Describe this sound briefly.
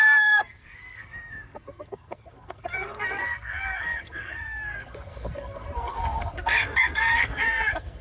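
Several gamefowl roosters crowing in turn, with clucking between the crows.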